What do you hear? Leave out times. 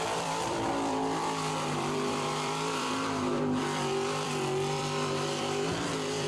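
Lifted mud trucks' engines revving hard while their big mud tyres spin through a mud pit, throwing mud. The engine pitch climbs and falls with the throttle.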